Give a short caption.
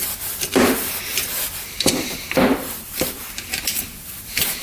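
Sharp metal clicks and knocks of a wrench on the clutch cover bolts of a 2005 Yamaha YFZ450 engine as they are tightened.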